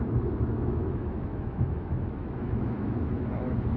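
Steady low rumble of road and engine noise inside a car cruising on a highway.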